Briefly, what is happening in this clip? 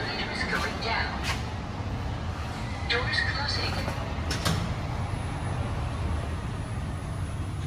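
Schindler 5500 machine-room-less lift car over a steady low hum.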